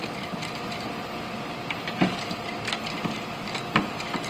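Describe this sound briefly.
Light, scattered clicks and knocks of cooking utensils as rotis are rolled out and turned on a griddle, over a steady low hiss.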